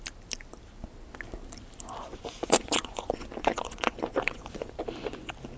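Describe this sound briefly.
Close-miked eating of a frozen ice cream cake.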